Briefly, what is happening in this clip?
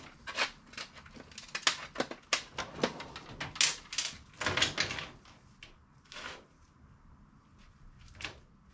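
Metal clicking and clattering as a steel roller chain and hand tools are handled on a steel tool chest.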